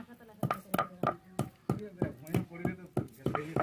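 Hand-held grinding stone striking a flat stone grinding slab over and over, crushing dried red chillies: sharp knocks about three a second, with a faint voice underneath.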